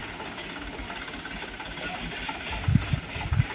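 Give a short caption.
Light cab-over cargo truck crawling slowly over a rough dirt road, its engine running low.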